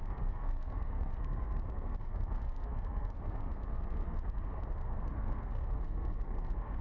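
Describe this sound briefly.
A car driving along the road: a steady, unbroken low rumble of tyres, engine and wind.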